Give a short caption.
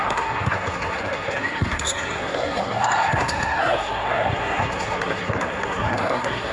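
Volleyballs being hit and bouncing on a hard sports-court floor.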